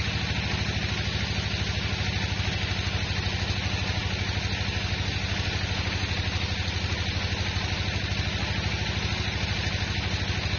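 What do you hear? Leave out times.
Band sawmill running steadily as its blade cuts through a large log, with a constant low engine-like hum under the hiss of the cut.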